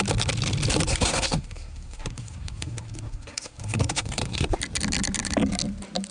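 Blow-molded plastic tool case scraping against its cardboard box as it slides out, then scattered clicks and knocks as the case is handled, set down and opened.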